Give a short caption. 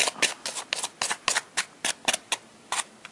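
Chopsticks clicking against a natto tray as the sticky natto is stirred hard.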